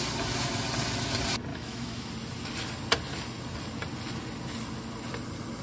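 Ground beef and vegetables sizzling in a nonstick frying pan as they are stirred, louder for the first second and a half, with a single sharp click about three seconds in.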